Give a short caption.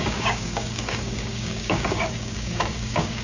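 Shrimp and minced garlic sizzling in oil in a nonstick pan while a wooden spatula stirs and turns them. The spatula knocks and scrapes against the pan in frequent, irregular strokes over the steady frying.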